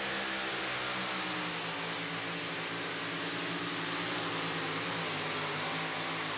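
Supercharged engine of a two-wheel-drive pulling truck running flat out under load as it drags the weight-transfer sled, loud and steady with its pitch wavering slightly.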